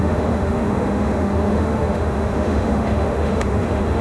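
Distant BNSF double-stack intermodal train rolling through town: a steady low rumble, with short high chirps repeating about every half second over it and a single faint click about three and a half seconds in.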